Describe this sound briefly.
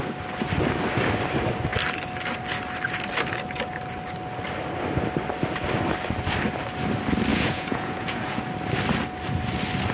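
Footsteps crunching through deep snow, irregular and soft, with scattered knocks and rustles as a person moves about and kneels.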